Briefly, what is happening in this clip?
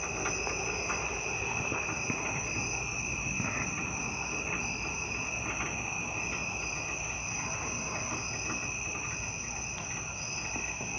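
Crickets and other night insects calling together, faint: steady high trills, with one call that pulses on and off over them.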